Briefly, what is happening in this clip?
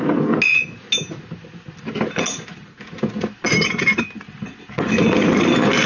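Steel tubes rolled and set down on a wooden workbench: several stretches of low rolling rumble broken by many sharp metallic clinks as the tubes and ball bearings are put down and knocked together.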